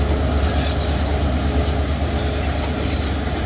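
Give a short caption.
Train hauled by an Indian Railways WDG4 diesel-electric locomotive, whose two-stroke diesel engine gives a steady low rumble, with faint wheel squeal on the rails.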